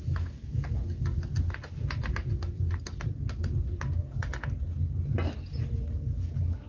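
Metal ladle pouring and spreading batter in a hot cast-iron waffle iron on a charcoal stove: a run of small, irregular clicks and crackles, over a steady low rumble.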